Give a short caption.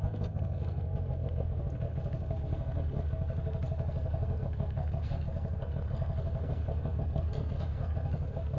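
Snowmobile engine idling steadily.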